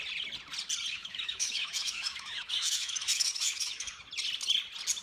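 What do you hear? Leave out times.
A flock of budgerigars chattering without pause, with many high calls overlapping.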